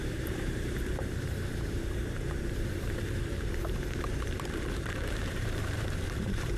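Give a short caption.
Riding a Honda Vario 125 scooter through a rainstorm and floodwater, heard at a helmet-mounted camera: a steady rumble of wind and water spray, with the scooter's engine humming underneath and raindrops ticking on the camera.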